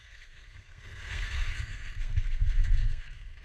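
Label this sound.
skis on snow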